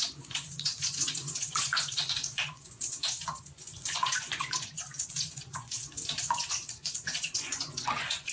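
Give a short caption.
Popping candy from a Lush Cyanide bath pill popping and crackling in bathwater: many small, irregular clicks over a faint watery fizz.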